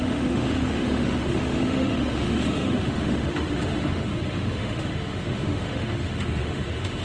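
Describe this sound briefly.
Hino 260 JD dump truck's diesel engine running under load, heard from inside the cab while driving over a rough dirt haul road.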